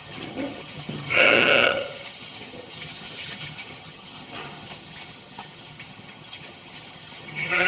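Sheep bleating twice, about six seconds apart. Each call is loud and lasts under a second: the first comes about a second in, the second near the end.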